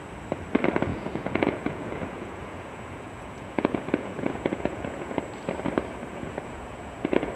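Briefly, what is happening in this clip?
Distant fireworks display.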